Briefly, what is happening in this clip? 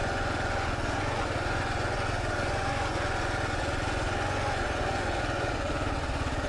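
Kawasaki KLR 650's single-cylinder engine running steadily as the motorcycle rides along a dirt trail.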